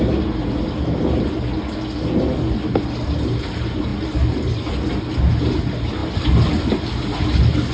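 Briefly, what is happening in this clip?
Samsung top-load washing machine with water rushing and sloshing inside the drum, with uneven low knocks.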